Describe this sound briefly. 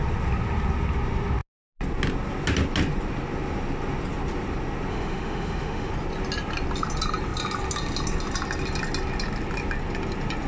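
Tap water running steadily into a stainless steel sink, rushing with a bright hiss.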